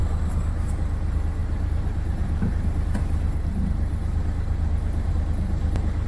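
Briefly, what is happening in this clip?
Sailboat's engine running steadily under way, a low even hum.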